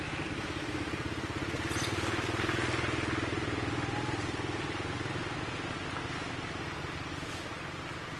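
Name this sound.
engine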